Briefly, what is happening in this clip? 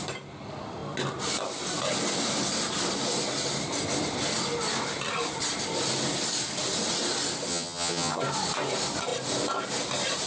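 A large metal ladle scraping and clinking against a wok and a ceramic plate as stir-fried rice noodles are scooped out and pushed around. The clinks and scrapes come irregularly, many times, over a steady hiss.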